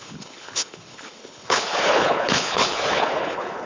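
Three Hestia 'Super Petardy' firecrackers going off with sharp bangs, the first about one and a half seconds in and two more in quick succession about a second later, each trailed by a rolling echo.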